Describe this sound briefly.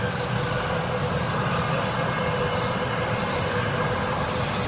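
Steady road noise of a car driving along, heard from inside the cabin: engine and tyres running at an even speed, with a constant drone-like tone throughout.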